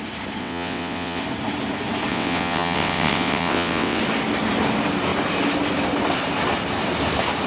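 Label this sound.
train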